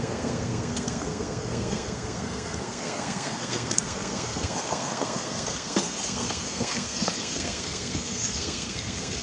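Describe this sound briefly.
Steady outdoor background noise, an even rushing hiss, with a few faint clicks.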